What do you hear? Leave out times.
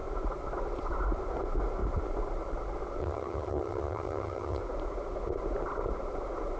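Aquarium aeration: a steady muffled bubbling of air streaming up through the tank water, full of small pops, with a low rumble beneath and a few sharper clicks.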